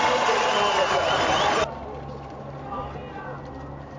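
Spectators at a ski race finish area cheering and shouting. It cuts off suddenly a little under two seconds in, leaving a quieter background with a steady low hum and faint voices.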